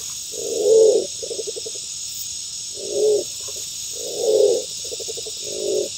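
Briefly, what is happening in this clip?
Fruit dove (walik) cooing over and over.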